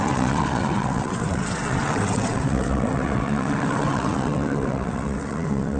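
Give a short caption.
Steady road traffic noise from passing motor vehicles.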